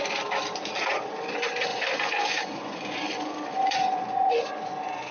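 Excavator running, with a steady hydraulic whine and several sharp metallic clanks and rattles as the upper structure swings.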